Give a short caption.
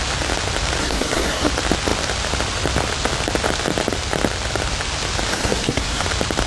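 Steady rain falling: a constant hiss with many separate, irregular drop hits throughout.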